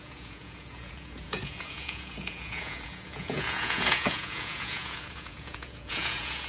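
Two eggs sizzling as they fry in a small non-stick skillet, with a spatula scraping and knocking against the pan as it works under eggs that are sticking. The sizzle swells about three and a half seconds in.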